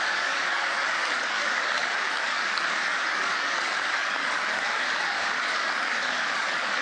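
Large banquet audience applauding steadily.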